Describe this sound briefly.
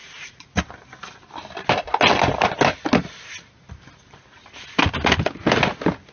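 Plastic DVD and Blu-ray cases clattering and sliding against each other as they are flicked through in a plastic storage drawer, in irregular bursts of rattling and clicks with short pauses between.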